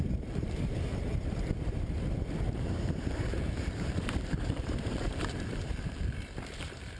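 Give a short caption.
Mountain bike descending a dirt singletrack: a low rush of wind on the microphone mixed with tyre noise on the dirt, with a few sharp clicks and rattles from the bike.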